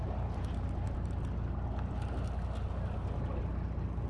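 A sport-fishing boat's engine running steadily with a constant low hum, under wind and water noise, with a few light ticks.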